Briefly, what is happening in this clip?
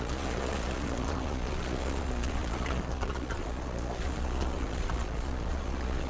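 Stream water pouring steadily over a concrete weir and churning into white water below, running high with the water backed up behind a beaver dam being let go. A steady low rumble runs underneath, with a few faint knocks.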